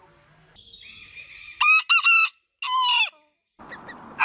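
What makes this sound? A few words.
rooster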